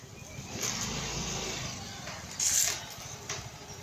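Street traffic noise: a motor vehicle's engine running, louder about a second in, with voices in the background and a short hiss near the three-second mark.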